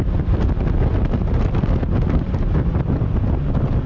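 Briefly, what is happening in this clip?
Mazda MX-5's four-cylinder engine running hard on track, heard from the open cockpit over heavy wind and road noise.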